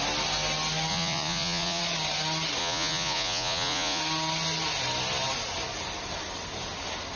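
Toyota forklift's engine working, with a pitched whine that drops and rises again twice over a steady high hiss, then falls back to a lower running sound near the end.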